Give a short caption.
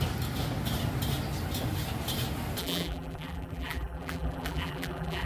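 Busy street-food market at night: a steady low rumble with frequent sharp clicks and clanks, three louder knocks and two short high beeps.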